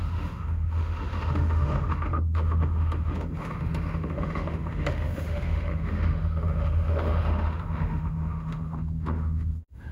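Steady low hum with faint scattered clicks, cutting out abruptly about nine and a half seconds in and coming back quieter.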